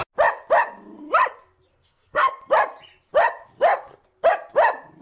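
A dog barking repeatedly in short, sharp barks, mostly in quick pairs about a second apart. Before the barking, a different sound cuts off abruptly a little under half a second in.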